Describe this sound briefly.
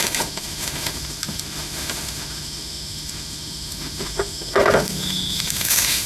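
Night insects: a steady, high-pitched cricket chorus.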